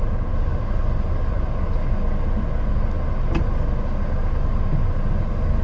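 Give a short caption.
Scania S500 truck's diesel engine running steadily while the truck rolls slowly at low speed, heard from inside the cab. A few faint clicks come over the rumble.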